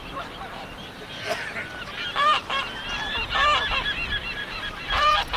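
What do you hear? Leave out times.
A flock of Canada geese honking on and off, many birds calling over one another.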